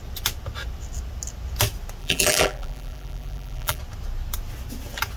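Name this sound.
pry tool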